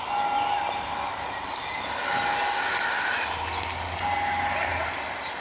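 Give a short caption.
Holy Trinity Church bells ringing, heard at a distance across the river.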